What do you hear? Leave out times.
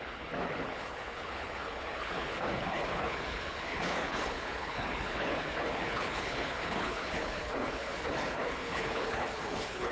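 R46 subway train pulling into the station: a rumble that builds as it nears, with irregular clacks of wheels over rail joints.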